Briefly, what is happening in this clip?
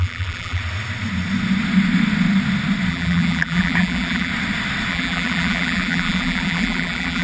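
Rushing wind on an action camera's microphone together with skis sliding and scraping over packed snow during a downhill run.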